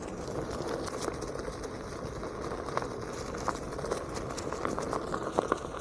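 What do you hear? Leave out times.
Onewheel rolling along a forest trail: a steady rolling rumble with scattered sharp crackles of twigs and leaf litter under the tyre.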